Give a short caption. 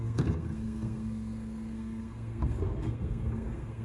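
Mack LR rear-loader garbage truck with a Leach Alpha III body idling while its cart tipper dumps a wheeled cart into the hopper, with bangs and clatter of the cart and trash.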